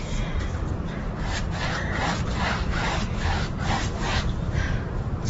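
Flat paintbrush stroking thin acrylic paint onto a canvas while laying a gold underpainting: a quick series of soft, scratchy swishes, about three a second, over a low steady hum.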